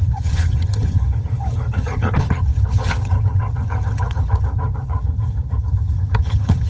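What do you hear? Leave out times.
German Shepherd mother dog panting rapidly and evenly, as she rests beside her newborn litter, with a few faint short squeaks from the newborn puppies.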